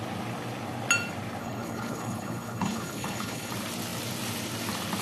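Garlic and oil sizzling steadily in a frying pan with ketchup just added, then stirred with a wooden spatula from about two and a half seconds in. A single sharp clink about a second in.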